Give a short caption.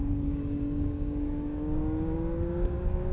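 Motorcycle engine running under way, its pitch climbing slowly as it speeds up and dropping back several times, with a steady rush of wind over the microphone.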